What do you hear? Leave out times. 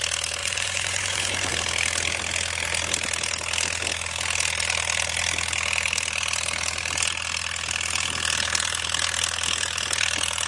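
Farmall 300 tractor engine running steadily under load while pulling a disc harrow and quack digger.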